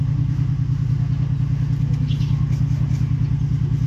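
A small engine running steadily at an even, fast beat.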